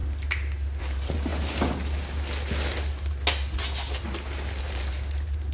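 Small clicks and rustling from hands handling wiring and plastic connectors on a stripped scooter frame, with one sharp click about three seconds in, over a steady low hum.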